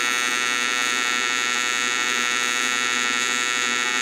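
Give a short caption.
AC TIG welding arc on aluminum, buzzing steadily with the AC balance set at about 70% electrode negative.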